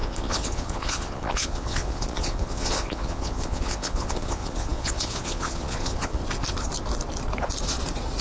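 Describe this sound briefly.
A person chewing and biting food close to a clip-on microphone: a dense, irregular run of short wet mouth clicks.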